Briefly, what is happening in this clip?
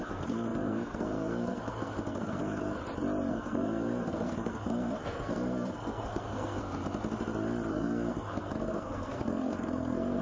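Dirt bike engine running hard, its pitch rising and falling over and over as the throttle is opened and shut.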